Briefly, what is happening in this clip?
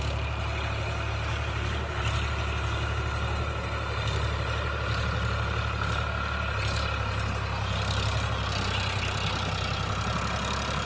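Eicher 557 tractor's diesel engine running steadily under load as it pulls a trailer heaped with soil up a dirt slope.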